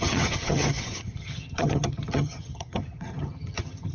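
Paper towel rustling and rubbing as a black plastic drain valve is wiped clean, followed by a few light clicks and knocks of the plastic part being handled about two seconds in and again near the end.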